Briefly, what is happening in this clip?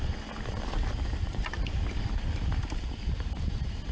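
Mountain bike riding over a dirt singletrack: tyres rumbling on the ground, with scattered clicks and rattles from the bike and wind buffeting the microphone.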